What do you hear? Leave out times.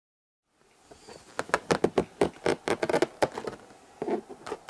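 A rubber balloon being pushed up into the hood of a cotton hoodie.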